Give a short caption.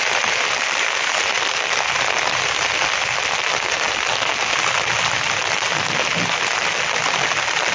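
Steady rain falling on leafy plants and open ground, an even hiss without letup.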